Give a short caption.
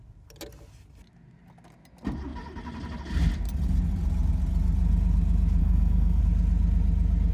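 A few faint clicks of a wrench working the throttle linkage.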